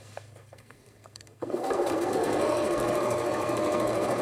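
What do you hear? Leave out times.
Scattered light clicks and fabric rustles as PUL and a zipper are positioned under the zipper foot.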